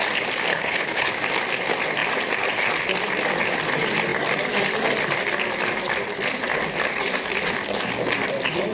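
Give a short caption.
Audience applauding steadily, many hands clapping at once without a break.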